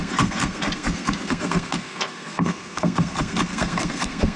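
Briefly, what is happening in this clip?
Garlic cloves being crushed and chopped by hand: repeated sharp knocks in quick runs, with short pauses between them.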